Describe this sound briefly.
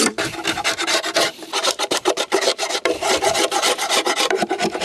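A metal hive tool scraping propolis and wax off a wooden beehive box in quick, repeated strokes.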